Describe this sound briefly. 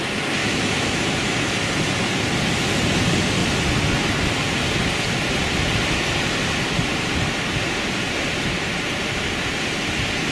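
Sea surf breaking on rocks and washing into a rocky cove.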